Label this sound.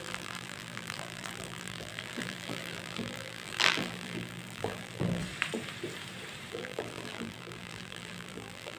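frying food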